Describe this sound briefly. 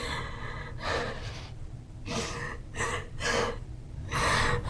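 A woman's faint, uneven breathing: about seven short gasping breaths and sighs, spaced irregularly, over a low room hum.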